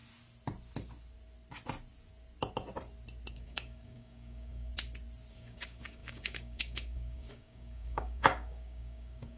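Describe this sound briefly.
Close-up handling of a plastic toy rolling pin and Play-Doh: a scattered run of sharp clicks and light plastic taps.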